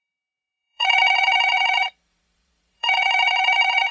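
Telephone ringing twice for an incoming call, each ring about a second long with a fast flutter, the second ring starting two seconds after the first.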